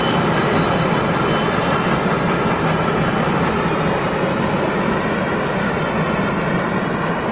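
Freight train of covered grain hoppers rolling away on the rails: a steady rumble of wheels on track that slowly fades as the tail end recedes.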